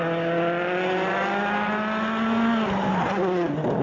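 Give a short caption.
Ford Fiesta R5 rally cars' turbocharged four-cylinder engines driven hard through tight corners, one car after another. Each engine revs up in steep climbs broken by sudden drops at gear changes and lifts.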